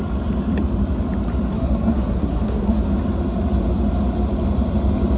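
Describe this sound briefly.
Livewell pump running with a steady hum while its clear hose jets water into a cooler full of water, churning and splashing the surface.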